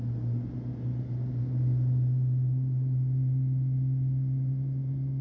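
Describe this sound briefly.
Steady low rumble of engines on an airport apron.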